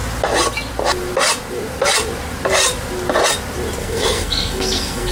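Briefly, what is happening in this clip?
Repeated rough scraping strokes, a scraper cleaning a beehive's bottom board, coming in short irregular runs with pauses between them.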